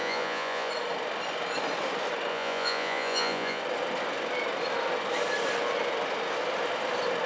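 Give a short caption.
Cement tank wagons of a freight train rolling past on steel rails, a steady rolling noise that grows louder.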